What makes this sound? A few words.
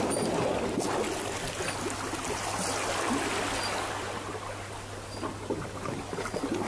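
otter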